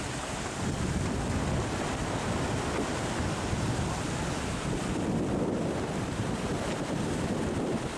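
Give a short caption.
Wind buffeting the microphone over water rushing and splashing past the hull of a 39-foot sailboat running downwind through breaking waves.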